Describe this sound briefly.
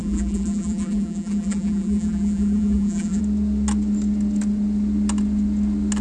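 Leaf-collection machinery.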